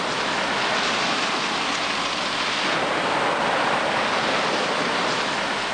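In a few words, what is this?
outdoor ambience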